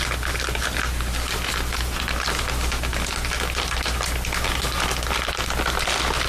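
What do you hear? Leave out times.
Packaging crinkling and rustling as a microphone is worked out of its box.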